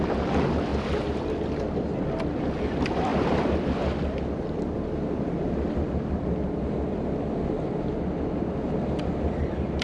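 Wind blowing across the microphone and sea water washing along a boat at sea: a steady rushing noise that swells twice in the first half, with a few faint sharp ticks.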